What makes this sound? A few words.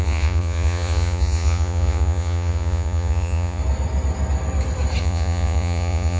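freight train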